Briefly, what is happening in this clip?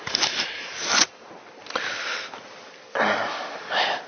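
A person breathing heavily.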